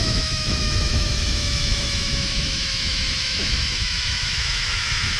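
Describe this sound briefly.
Zip-line trolley pulleys running along the steel cable, a whine that falls slowly in pitch throughout, over a low rumble of wind on the microphone.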